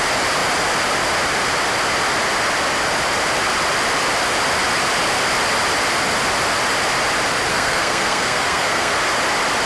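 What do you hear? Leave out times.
Steady, loud rush of airflow and propulsion noise picked up by a camera riding on a fixed-wing drone in cruise flight, with a faint steady high-pitched tone running under it.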